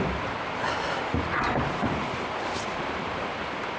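Hinged wooden lid of a chuck wagon's chuck box being swung down open into a table, with a couple of wooden knocks about one and a half seconds in.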